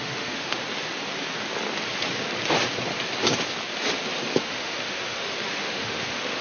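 Steady rain falling outdoors, an even rushing hiss with scattered sharp ticks of drops striking nearby surfaces.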